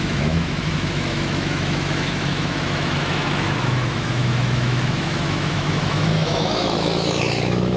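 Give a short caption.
DAF XF105 truck's open-piped straight-six diesel pulling away and accelerating past. Its deep exhaust note climbs and drops back in steps as it shifts through the gears.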